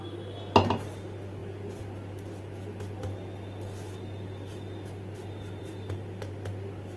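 A fish fillet being pressed into breadcrumbs by hand on a plate: soft gritty rustling with faint ticks, after one sharp knock about a second in. A low steady hum runs underneath.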